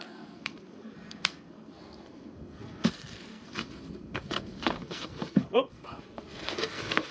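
Handling noises as a Kast King spinning reel and its packaging are picked up and put down: scattered light clicks and knocks with paper and plastic rustling, growing busier near the end with wind on the microphone.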